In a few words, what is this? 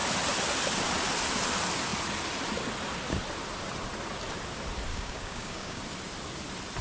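stream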